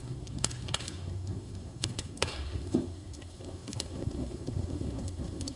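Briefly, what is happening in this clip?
Fire crackling: irregular sharp pops and snaps over a steady low background.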